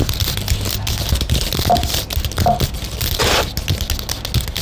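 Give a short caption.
Close-up handling noises of clay sculpting: modelling clay being torn, pressed and worked by hand, with scattered small clicks and taps.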